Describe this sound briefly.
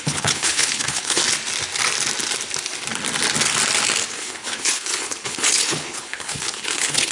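Gift-wrapping paper crinkling and tearing as hands rip it off a present: a dense, uneven stream of paper crackles and rips.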